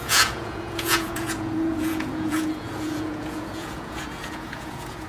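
A cotton swab dipped in baking-soda ink writing on paper: a few short, scratchy strokes.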